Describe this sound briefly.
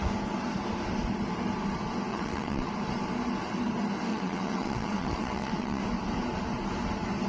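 Large electric motor belt-driving a centrifugal water pump, running steadily with a constant hum and a high whine as it lifts canal water.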